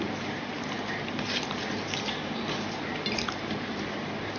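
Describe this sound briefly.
Eating rice and curry by hand from a stainless steel plate: chewing and mouth smacks, with scattered small clicks and ticks from fingers working the food on the plate, over a steady low hum.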